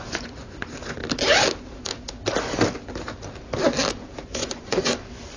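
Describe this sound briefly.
Zipper of a soft-sided fabric suitcase being pulled open in a run of separate strokes.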